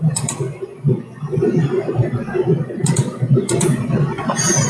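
A few sharp clicks of a computer keyboard, once about half a second in and a quick group around three seconds in, over a faint low murmur.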